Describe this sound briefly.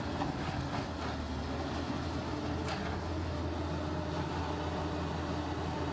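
Heavy tracked earthmoving machinery running: excavator and bulldozer diesel engines at a steady working drone, with a few sharp clanks of metal tracks and buckets scattered through.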